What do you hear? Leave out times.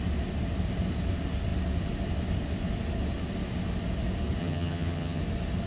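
Steady low rumble and hum of a GO Transit bilevel commuter train running on the rails, heard from inside the passenger coach.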